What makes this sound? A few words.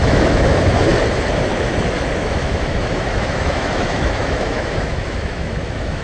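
surf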